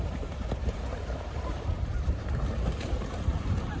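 Wind buffeting the microphone outdoors: a steady low rumble under a hiss of open-air noise.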